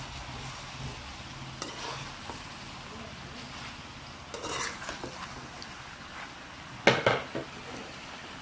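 Metal spatula stirring macaroni and chicken in a metal pan, scraping and clinking against the pan now and then, with the loudest scrapes a little after six and a half seconds in.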